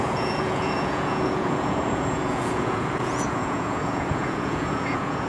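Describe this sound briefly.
Wind rushing over the microphone, with the faint steady drone of a distant electric-powered foam RC model airplane (Sbach 342 replica on a 3S lipo) in flight.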